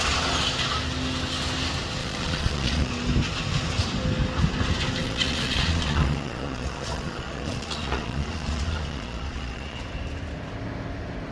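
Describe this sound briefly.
Volvo tracked excavator's diesel engine running steadily while its demolition crusher jaws bite into and break concrete rubble, with crunching and clattering of broken concrete.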